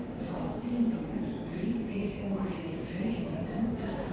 Ambiance of one of the biggest train station of Brussels : the Bruxelles-Midi (french) or Brussel-Zuid (dutch). A walk in the tunnels, platform, a train leaving to Nivelles, escalator, the main station and going outside to Avenue Fonsny road.